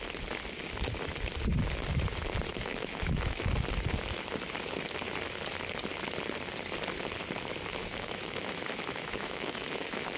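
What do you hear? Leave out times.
Steady rain falling, an even hiss of many small drop ticks.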